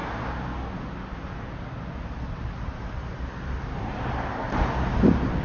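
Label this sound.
outdoor ambience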